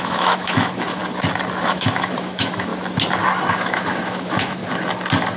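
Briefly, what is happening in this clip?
Plastic toy excavator pushed back and forth by hand, its tracks and gears whirring and rattling with each stroke.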